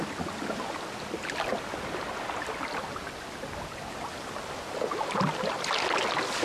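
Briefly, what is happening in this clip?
Small sea waves lapping against a shoreline rock: soft, irregular splashes and gurgles over a steady wash of water.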